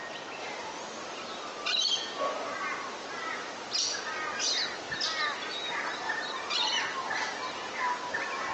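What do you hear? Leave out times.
Willie wagtail calling.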